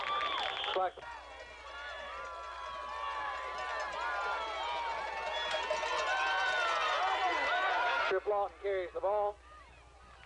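Spectators at a football game talking and shouting, many voices overlapping so that no words stand out. One voice rises above the rest for about a second near the end.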